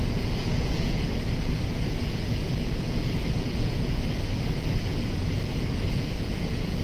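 Cicadas singing in a steady, unbroken chorus, over a louder steady low rumble.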